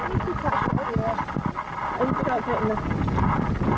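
Light clicks and knocks of metal tent pole sections being handled and fitted together, with wind rumbling on the microphone and quiet talk over it.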